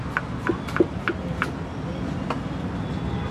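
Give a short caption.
Large kitchen knife chopping onions on a wooden cutting board.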